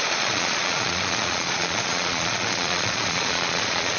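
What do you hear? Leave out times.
Heavy rain pouring down steadily on wet ground, puddles and garden leaves: a dense, even hiss of falling water.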